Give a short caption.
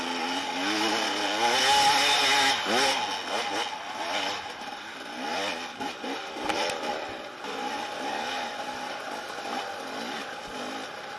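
Dirt bike engine revving up and down under load on a steep rocky climb, heard close up from the bike itself.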